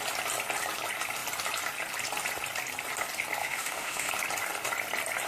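Water pouring steadily from the plastic tap at the bottom of a water container into a plastic tub below, draining the container.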